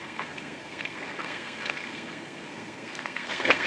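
Pool water lapping and trickling quietly. Near the end a swimmer pushes off, and splashing strokes start and grow louder.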